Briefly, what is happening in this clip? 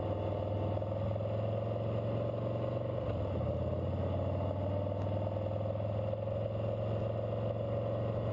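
Harley-Davidson Fat Boy Lo's V-twin engine running steadily as the motorcycle rolls along at a slow, even parade pace, heard from the bike itself with continuous road and wind noise.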